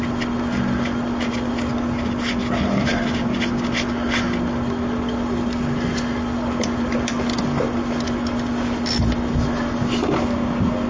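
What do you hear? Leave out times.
Quarter-inch-drive ratchet clicking in short runs as 8 mm valve cover bolts are loosened, over a steady low hum.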